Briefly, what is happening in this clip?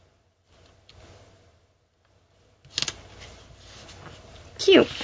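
Paper planner stickers being peeled off their backing sheet and pressed onto notebook pages: intermittent rustles and a few sharp clicks, broken by two pauses of near silence.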